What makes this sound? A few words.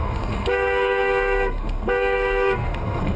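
car horn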